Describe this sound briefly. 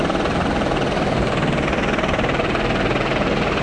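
Eurocopter AS350 Ecureuil turbine helicopter hovering overhead: a steady, loud, rapidly beating rotor and engine noise.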